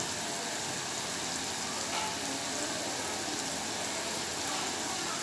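Sliced onions, tomatoes, sweet peppers and scallion sizzling steadily in hot oil in a frying pan.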